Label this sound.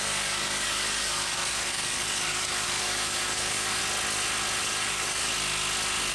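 impact wrench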